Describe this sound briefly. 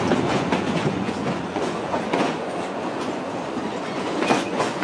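Historic narrow-gauge train running on the track, heard from inside a wooden carriage with open windows.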